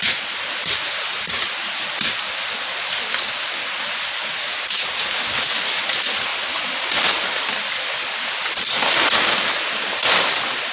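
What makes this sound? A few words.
chopping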